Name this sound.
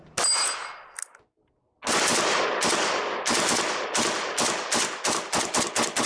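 rifle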